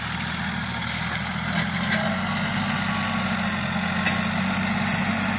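A small farm tractor's engine running steadily as it clears old sugar cane stubble, heard as an even, low hum.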